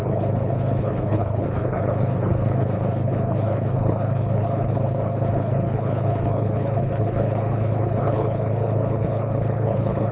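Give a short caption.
Motorcycle engine running at a steady pace while riding, an even, loud drone that hardly changes.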